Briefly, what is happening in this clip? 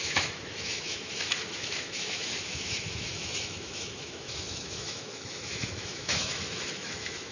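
Shiny metallic foil gift wrap being crinkled and torn open by hand: a continuous run of crackling and rustling with sharper rips now and then.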